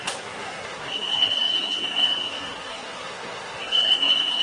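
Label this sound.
street ambience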